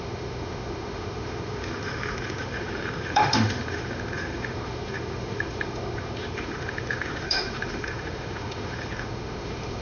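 Pistachio syrup trickling through a fine steel mesh strainer into a glass jug, broken by two sharp metal clinks, one about a third of the way in and a softer one about three-quarters through.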